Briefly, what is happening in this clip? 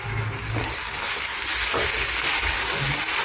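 Beaten egg with cheese sizzling steadily in a hot rectangular omelette pan as it is rolled, with a few light taps of a slotted spatula against the pan.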